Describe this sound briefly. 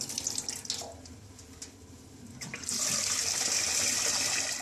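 Cloudy rinse water pours from a saucepan of red lentils into a stainless steel sink.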